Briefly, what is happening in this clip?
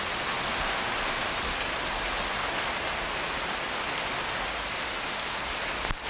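Heavy rain pouring down, a steady dense hiss.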